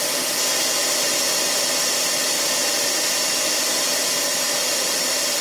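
Moulinex food processor running steadily, its blade chopping avocado into guacamole.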